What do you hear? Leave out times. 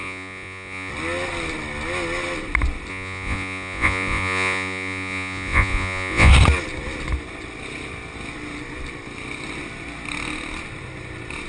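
Honda CRM250's single-cylinder two-stroke engine running as the dirt bike rides a rough trail, its pitch rising and falling with the throttle. Several sharp knocks break in.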